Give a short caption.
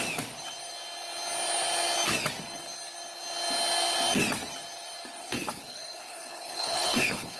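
Hilti SD 5000-A22 cordless drywall screwdriver with a collated-screw magazine driving screws through ceiling plasterboard into timber, one after another. The motor whines steadily, and its note swells as each screw goes in.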